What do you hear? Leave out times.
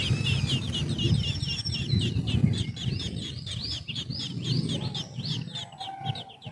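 Nestlings begging for food.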